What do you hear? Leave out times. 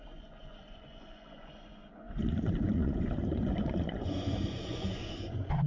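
Scuba diver's breathing heard underwater through the camera housing: a hiss of inhalation through the regulator.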